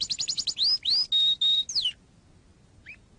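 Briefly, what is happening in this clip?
Domestic canary singing phrases of rolling trills and quick rising notes, separated by short pauses.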